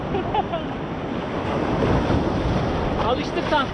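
Small breaking waves and whitewater rushing and washing through shallow water, a steady surf noise.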